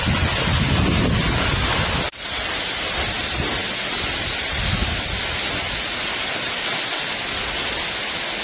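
Steady rush of a tall waterfall pouring into its pool, with wind buffeting the microphone for the first two seconds. It cuts out for an instant about two seconds in, then carries on evenly.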